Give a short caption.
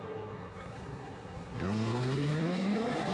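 Car engines accelerating hard one after another, revving up in pitch as each car pulls away and passes.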